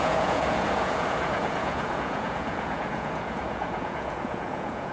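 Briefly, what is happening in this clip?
Electric commuter trains running past at speed: wheels rumbling on the rails with a steady whine from the traction motors. The first is a Tobu 30000 series.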